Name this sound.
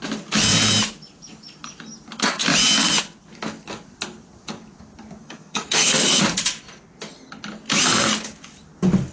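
power drill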